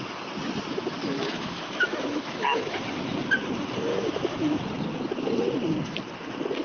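Feral pigeons cooing over and over, with a few short high chirps from small birds.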